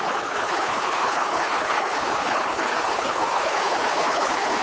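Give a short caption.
Mountain stream rushing over rocks: a steady wash of running water.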